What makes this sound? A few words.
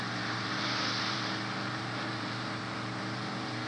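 race car engine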